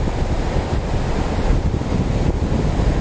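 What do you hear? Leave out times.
Mountain river rushing over a rocky bed in shallow rapids: a steady, even rush of water. A low, uneven rumble of wind on the microphone runs underneath.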